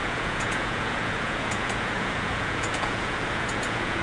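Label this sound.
computer mouse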